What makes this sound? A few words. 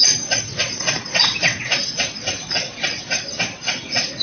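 bird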